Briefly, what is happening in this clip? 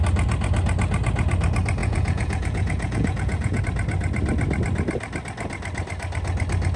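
Kubota ZT155 DI single-cylinder diesel engine of a two-wheel hand tractor running steadily while it tows a loaded trailer.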